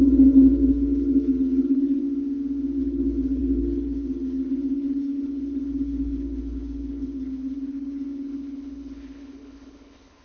Soundscapes > Nature
The resonant sound of a large car spring after being struck by a hammer. Long, multi-timbral, resonant tail, 25 seconds.